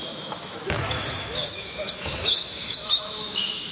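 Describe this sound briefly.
A handball bouncing on a wooden sports-hall court, with repeated knocks, short high squeaks and players calling out during play.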